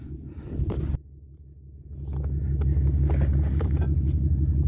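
The sound cuts off abruptly about a second in. About two seconds in, a steady low rumble comes up and holds.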